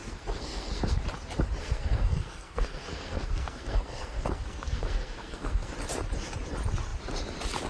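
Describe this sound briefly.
Footsteps of a hiker walking on a dirt forest trail, with irregular low thuds from the steps and light scuffs.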